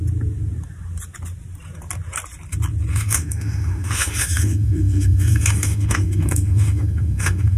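Origami paper being folded and creased by hand: crinkling and rustling with many short, sharp crackles. A steady low hum sits underneath and drops away for a couple of seconds near the start.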